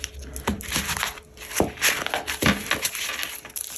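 Tarot cards being handled and shuffled by hand: an irregular run of light snaps, flicks and slides of card stock.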